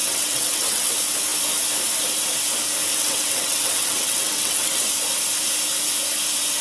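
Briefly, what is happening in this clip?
Front-loading washing machine taking in water for a rinse: after two short clicks, the inlet valve opens with a sudden hiss of rushing water over a steady hum.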